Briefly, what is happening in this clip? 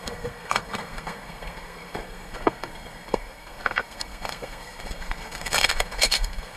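Plastic treat packaging being handled.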